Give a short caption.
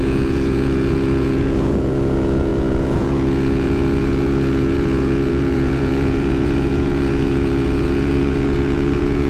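Honda CG 160 single-cylinder motorcycle engine running at steady high revs at speed, with wind rushing over the microphone.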